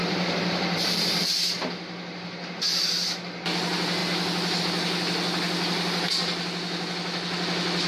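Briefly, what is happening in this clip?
Plastic bottle moulding machine running: a steady hum from its motor and pump.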